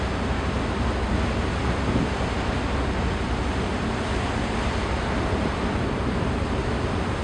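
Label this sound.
wind and water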